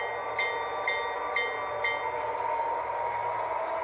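Sound decoder of an HO-scale DCC Norfolk Southern diesel locomotive, played through its small onboard speaker. The diesel engine sound runs steadily while a locomotive bell rings about twice a second. The bell stops about two seconds in, and the engine note then rises a little.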